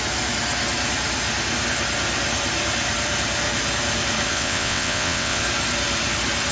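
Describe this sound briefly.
Sawmill machinery running with a steady, even noise, without distinct strokes or changes in pitch.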